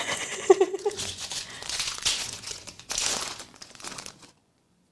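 Foil wrapper of a Star Wars Galaxy trading-card pack crinkling as it is picked up and torn open, stopping about four and a half seconds in.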